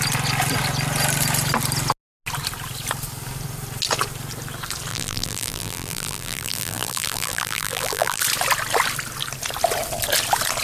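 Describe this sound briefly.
Hands splashing and groping in a shallow muddy paddy channel.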